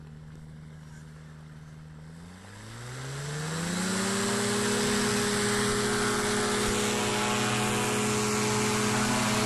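Aerochute powered-parachute trike's engine and pusher propeller idling, then throttled up about two and a half seconds in, its pitch rising over a couple of seconds to a loud, steady full-power run for the takeoff roll as the wing inflates.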